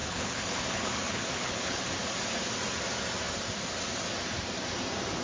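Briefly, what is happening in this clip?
Wind buffeting the microphone.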